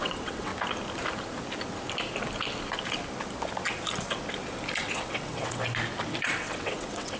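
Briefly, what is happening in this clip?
Close-miked chewing of a mouthful of two green-lipped mussels.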